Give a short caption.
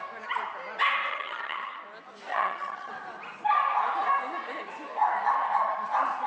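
A dog barking and yipping over and over, almost without pause.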